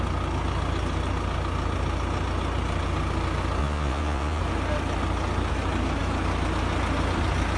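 Heavy vehicle engine running steadily at idle, a constant deep rumble.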